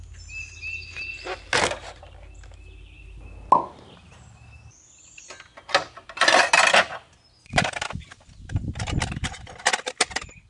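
Hand work on a miter saw during a blade change: a sharp knock about three seconds in, then irregular bursts of clatter, clicks and scraping from handling the saw and the packaged blade. A few faint bird chirps come at the start.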